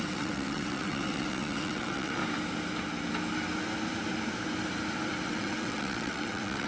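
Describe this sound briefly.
JCB 3DX backhoe loader's diesel engine running steadily at a constant pitch while the backhoe digs in the riverbed.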